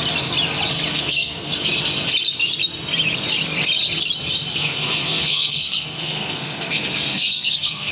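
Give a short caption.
A roomful of caged pet birds, budgerigars among them, chattering and chirping together without a break, many high-pitched calls overlapping. A faint steady hum runs underneath.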